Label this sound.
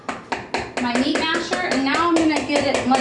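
mixing bowl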